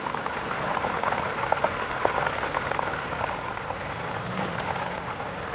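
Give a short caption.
Hot oil sizzling around a whole chicken deep-frying in a pan: a steady hiss full of small crackling pops.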